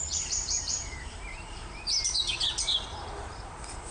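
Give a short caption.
Birds chirping and trilling in repeated bursts, faint, over a low steady hum, with a few soft clicks.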